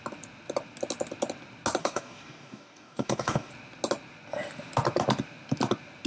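Computer keyboard being typed on: short runs of quick keystrokes with pauses between them.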